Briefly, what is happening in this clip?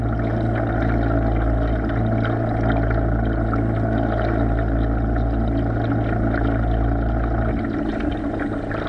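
Remote-controlled bait boat's electric drive motors and propellers running steadily with a constant hum, picked up by a camera on the hull. Water splashes and laps against the hull as it moves.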